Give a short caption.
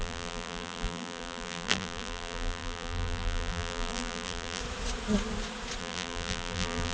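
Honeybees humming steadily over an open hive.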